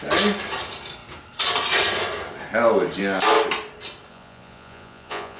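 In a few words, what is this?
arc welder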